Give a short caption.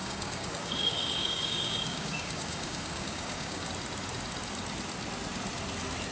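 Rooftop water sprinklers hissing as they spray onto a wet tiled concrete roof, over a steady low hum.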